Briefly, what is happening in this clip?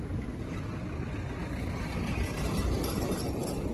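Wind buffeting the microphone on a moving bike, with road noise.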